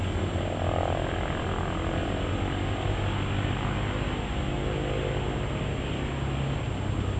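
Racing motorcycle engine running on the course, a steady drone heard from some distance.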